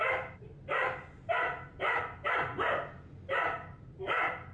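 Young golden retriever puppy barking over and over, about nine short barks at roughly two a second.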